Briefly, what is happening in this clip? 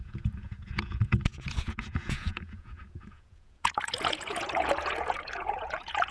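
Seawater rushing and gurgling over a GoPro camera housing as it is dipped into the sea beside the boat, with knocks and scrapes of the camera being handled in between.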